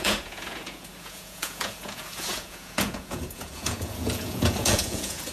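Beko dishwasher door being opened: a sharp click of the latch just after the start, then several knocks and rattles as the door is lowered and the wire lower rack is rolled out.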